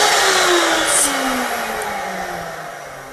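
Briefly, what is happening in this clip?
Vacuum drawing helium out of a plastic bag, running with a steady rushing whine.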